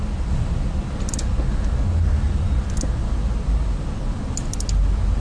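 A few light metallic clicks of a wrench working the nut on a car starter motor's solenoid terminal: one about a second in, another about two and a half seconds in, and a quick run of three near the end, over a low rumble.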